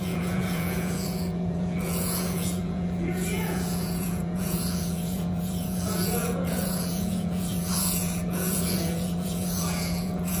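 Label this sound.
sharpening stone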